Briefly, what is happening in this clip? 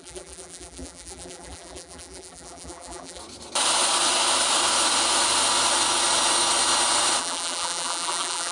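Hand sanding of a red micarta knife handle: sandpaper rubbing back and forth.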